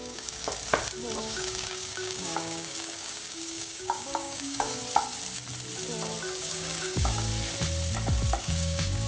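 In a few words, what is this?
stir-frying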